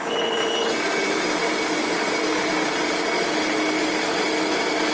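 Benchtop metal lathe running, turning a steel toolpost stud while a narrow parting tool cuts it down in a deep groove. A steady whirring with faint whine tones, a little louder from about a third of a second in.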